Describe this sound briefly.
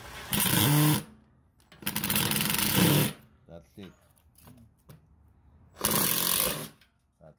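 Milwaukee cordless drill driving drywall screws through a steel leg base into a plywood table top.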